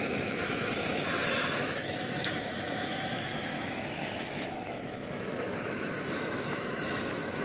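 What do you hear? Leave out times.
Handheld propane torch burning with a steady hiss while its flame heats the hub of a harmonic balancer so that it expands for fitting on the crankshaft.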